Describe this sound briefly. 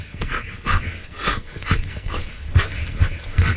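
Snowboard base and edges scraping and chattering over hard-packed groomed snow, heard through a GoPro Hero3+ housing.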